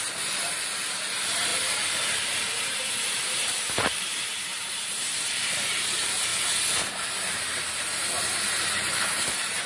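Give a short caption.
Laser cutting machine cutting sheet metal, a steady loud hiss of gas jetting from the cutting head.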